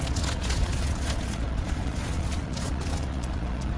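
Clear plastic sleeves around acrylic character standees crinkling as they are handled, a run of quick crackles that thins out near the end.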